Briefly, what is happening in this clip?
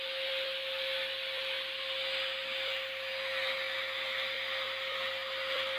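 Electric ULV cold fogger's blower motor running steadily, a high whine over rushing air as it sprays a fine mist of plain water.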